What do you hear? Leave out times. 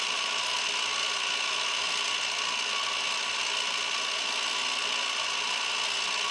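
Milling machine facing a copper bar with a carbide face mill: a steady whine from the spinning cutter over a continuous scraping hiss as it shaves the copper.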